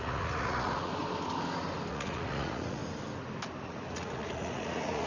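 A motor vehicle going past, its engine and road noise swelling near the start and again towards the end over a steady low hum. A couple of sharp clicks stand out in the middle.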